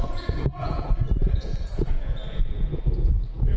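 Futsal ball being kicked and bouncing on a wooden sports-hall floor, with repeated thuds of feet and ball and short shoe squeaks, echoing in a large hall.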